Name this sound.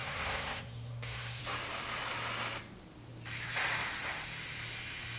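aerosol spray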